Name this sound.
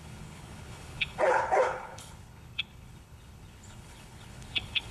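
dog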